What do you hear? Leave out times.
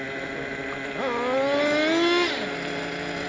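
Radio-controlled model car motor running under throttle.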